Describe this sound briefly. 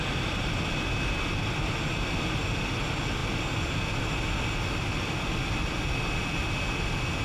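Cabin noise of a de Havilland DHC-3 Otter turboprop in flight, heard from inside: the engine and propeller make a steady drone with a high whine.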